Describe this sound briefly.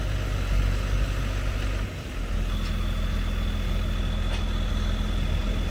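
Tractor and pickup engines running steadily under load as the stuck service truck is towed out on a chain.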